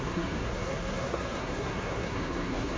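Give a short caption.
Kaiser walking excavator's diesel engine running steadily as the machine works its hydraulic boom and wheeled legs.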